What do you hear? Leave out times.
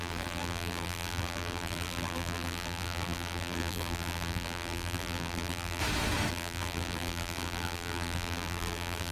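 Coal hopper cars of a freight train rolling past, a steady rumble of steel wheels on rail with irregular clicking over the rail joints.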